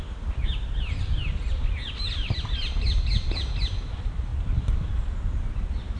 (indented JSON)
{
  "title": "Rheinpromenade, Mannheim, Deutschland - Sportplatz Schnickenloch",
  "date": "2022-05-30 19:07:00",
  "description": "Sportplatz, Aufwärmen beim Fußball, Jogger dreht Runden, zwei junge Menschen üben Cricket, Vögel, Abendsonne, junge Familie läuft hinter mir vorbei, Wind, Urban",
  "latitude": "49.48",
  "longitude": "8.46",
  "altitude": "97",
  "timezone": "Europe/Berlin"
}